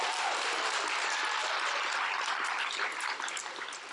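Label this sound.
applause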